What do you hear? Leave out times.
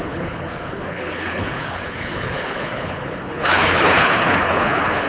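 Ice rink ambience during a stoppage in play.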